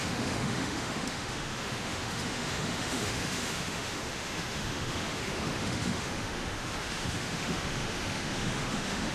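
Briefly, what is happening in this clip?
Steady wind and small waves washing onto a sandy shore, with gusts rumbling on the microphone.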